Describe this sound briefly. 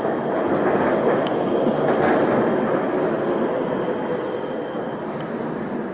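Electric tram passing close by on street tracks.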